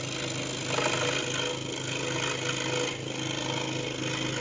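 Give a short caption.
Ryobi 405 mm scroll saw running at full speed, its reciprocating blade cutting a curve through plywood.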